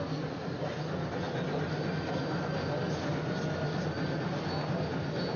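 HO-scale model steam locomotive running along the layout track: a steady hum and rumble from the running train, with faint high squeaks coming and going.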